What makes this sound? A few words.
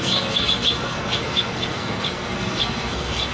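songbird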